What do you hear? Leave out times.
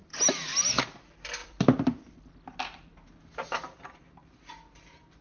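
Cordless DeWalt drill/driver backing a screw out of a safe door's sheet-metal back cover.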